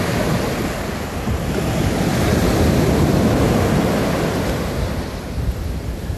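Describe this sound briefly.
Ocean surf washing onto the shore of a bay.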